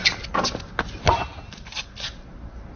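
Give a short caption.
A basketball thudding as it is bounced and struck.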